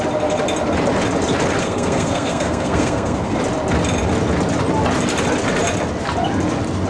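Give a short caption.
A 1949 two-axle type N tram pulling away and running along the track, heard from inside the car.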